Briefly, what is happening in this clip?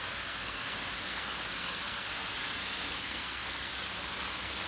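Steady hiss of rain, with cars driving past on the wet road and a low engine rumble beneath it.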